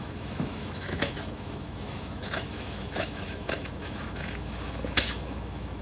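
Large fabric scissors snipping through denim, trimming off excess fabric in a series of about seven short, irregularly spaced cuts, the sharpest about four and a half seconds in.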